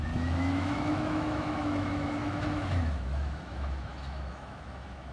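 Labrie garbage truck's engine revving with a slowly rising whine over the low rumble. The whine stops and the sound drops off about three seconds in as the truck moves off down the lane.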